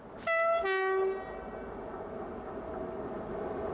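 Two-tone horn of an approaching Class 92 electric locomotive hauling a freight train, sounded about half a second in: a short high note, then a longer lower note. The steady rumble of the oncoming train then slowly grows louder.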